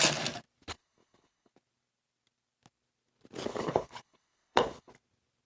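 Brief handling noises from a pair of Vans Half Cab Pro skate shoes being moved and picked up by hand: a short rustle at the start and a light click, then about half a second of rustling a little after the middle followed by a sharp tap. Dead quiet between the sounds.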